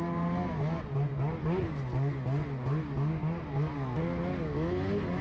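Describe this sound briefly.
A Ski-Doo snowmobile's two-stroke engine, heard close up from the sled, revving up and down over and over as the throttle is worked through the snow.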